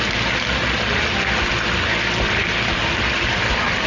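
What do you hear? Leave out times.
Chopped onions frying in oil in a pan.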